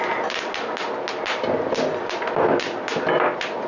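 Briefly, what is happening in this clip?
Freshly roasted coffee beans being stirred with a wooden spatula in a metal pan to cool: a run of sharp clicks and rattles of beans against the metal.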